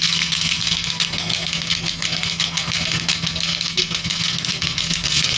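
Several lato-lato clacker toys swung at once: plastic balls striking together in rapid, overlapping clacks, over a steady low hum.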